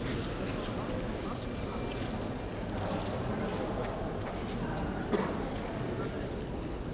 Humboldt-Forum, Schloßplatz, Berlin, Deutschland - room ambience, broom ballet rehearsing
members of the Besenballett (broom ballet), a sound performance project by artist katrinem, rehearsing in the hallway, entrance ambience before opening
(Sony PCM D50, Primo EM272)